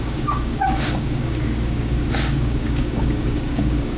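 A small dog gives a couple of faint, short, high whimpers about half a second in, straining to speak on command. A few soft breathy huffs follow over a low steady room hum.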